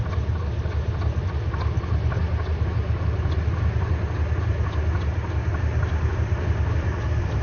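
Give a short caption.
Ford 302 small-block V8 idling steadily, a low, even throb that holds without revving.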